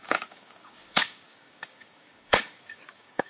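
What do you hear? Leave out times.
Heavy chopping strokes of a blade on a board.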